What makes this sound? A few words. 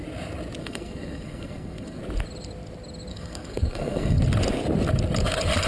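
camera handling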